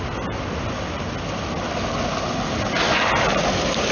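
Longboard wheels rolling on asphalt in a steady rumble, mixed with wind on the microphone. It gets louder about three seconds in, and a few sharp clicks follow.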